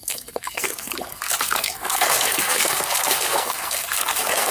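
Muddy toy car being swished and scrubbed by hand in a bucket of sudsy water: scattered drips and splashes at first, then continuous sloshing from about two seconds in.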